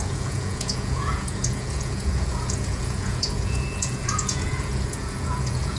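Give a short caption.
Nargisi koftas frying in a pan of hot oil: a quiet, steady sizzle with scattered small crackles over a low hum.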